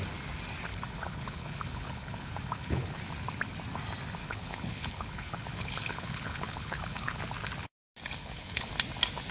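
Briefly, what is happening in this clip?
Hot oil sizzling and crackling around battered fritters deep-frying in a wok, a steady hiss with many small pops.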